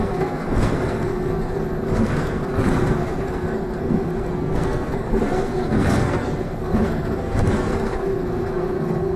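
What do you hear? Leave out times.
Inside a moving trolleybus: a steady electric hum over road and tyre noise, with several sharp knocks and rattles from the body.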